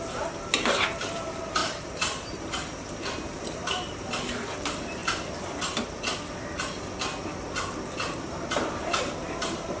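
A serving spoon clinking and scraping against a non-stick frying pan and a plate as chicken pieces in thick gravy are scooped out. The clinks come irregularly, about one or two a second, and the loudest is about half a second in.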